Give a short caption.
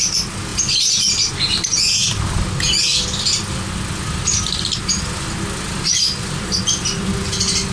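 A cage of lovebirds chattering in short bursts of shrill, high chirps, over a steady low rumble.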